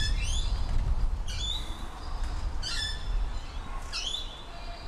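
A bird squawking over and over, a harsh call with quick rising strokes about every second and a half, over a steady low rumble.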